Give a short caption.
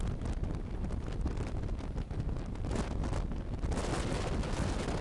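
Heavy wind buffeting on the microphone, held outside the cab of a moving 060-EA electric locomotive, over the running noise of its wheels on the rails.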